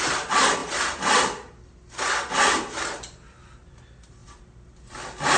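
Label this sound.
hand saw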